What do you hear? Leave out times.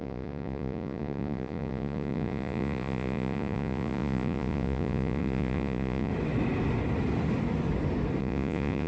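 Hokuriku Shinkansen E7/W7-series train rolling past close by at low speed. Its steady running noise from wheels and motors grows gradually louder as it gathers speed.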